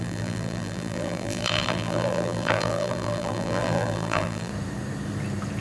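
A wooden spoon stirring milk cream in a metal cooking pot, knocking against the side of the pot three times, the first, about one and a half seconds in, the loudest, with soft stirring sounds between.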